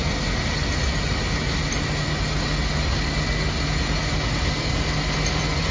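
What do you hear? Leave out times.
Blue Bird Wanderlodge motorhome cruising at highway speed, heard from inside the cab: a steady low drone of engine and road noise with a faint high whine.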